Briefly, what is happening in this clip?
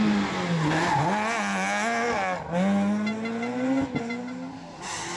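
Rally car engines at full throttle on a tarmac stage, the revs climbing through upshifts and dropping sharply on downshifts into corners. There are several cars in turn.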